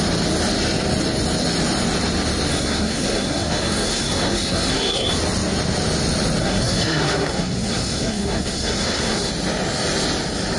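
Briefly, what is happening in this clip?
Steady hiss of a gas-welding torch flame working on a steel diesel tank.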